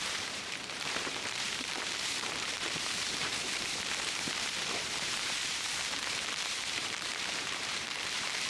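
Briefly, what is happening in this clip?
Heavy rain falling on a tent's fabric, heard from inside the tent: a loud, steady hiss of countless small drop impacts, keeping up without a break.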